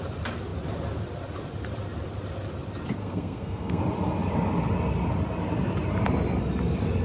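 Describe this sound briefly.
Steady mechanical running of a foundry sand mixer.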